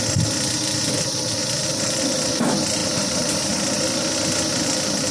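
Cricket bowling machine running with a steady hum, and one sharp crack of a cricket ball about halfway through.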